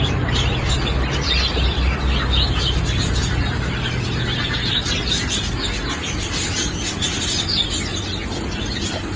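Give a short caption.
Small birds chirping continually, many quick high chirps overlapping.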